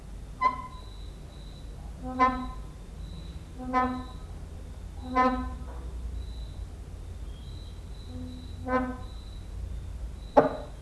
Mladinska, Maribor, Slovenia - late night creaky lullaby for cricket/15/preludij
cricket outside, exercising creaking with wooden doors inside